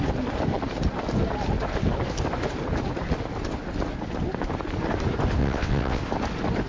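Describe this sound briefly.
A pack of runners jogging on a tarmac path, with steady footfalls, wind buffeting the microphone, and indistinct chatter from the runners around.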